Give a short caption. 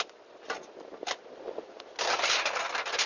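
Old wooden boards knocking and clattering as they are handled and dropped.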